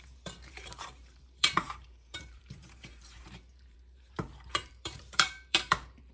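Steel spoon stirring chopped amla (Indian gooseberry) pieces through oily pickle masala in a stainless steel pot, scraping and clinking against the pot's side several times, mostly in the second half.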